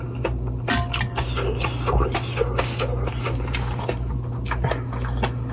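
Eating sounds: irregular small clicks and taps of mouth and utensils, with one louder clink that rings briefly about half a second in, over a steady low hum.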